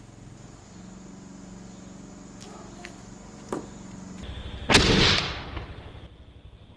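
Homemade soup-can tennis ball cannon firing once, about two thirds of the way through: a single sharp bang that fades quickly. A short sharp click comes a second or so before it.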